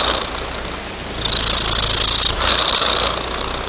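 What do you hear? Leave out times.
Tabby-and-white domestic cat purring steadily while lying relaxed.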